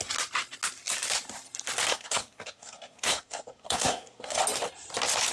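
Rolled diamond painting canvas and its cover sheet crinkling and crackling as they are handled and pressed flat: a run of irregular crisp clicks and rustles.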